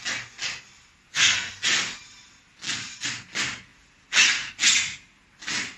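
Nylon shell fabric of a cut-open down jacket rustling and rasping as hands pull the down filling out of it: about a dozen short scratchy bursts, often in quick pairs, with short pauses between.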